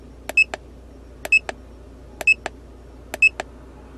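ROMONDES RD3000 OBD-II scan tool's keypad pressed four times, about once a second, to scroll down a menu list: each press gives a click, a short high beep and a second click.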